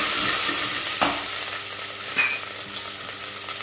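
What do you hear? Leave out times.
Sliced onion and green chillies sizzling in hot oil with ginger-garlic paste in a pressure cooker, stirred with a wooden spatula.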